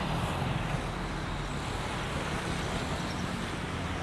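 Road traffic: cars and motorcycles driving past on a busy road, a steady rumble.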